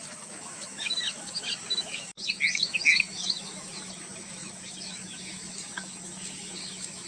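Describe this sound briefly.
Small birds chirping.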